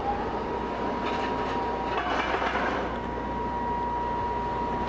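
Rotary pile-drilling rig running steadily as its auger drills down inside a steel casing pipe: a constant machine drone with a steady high whine, and a brief louder noisy stretch about halfway through.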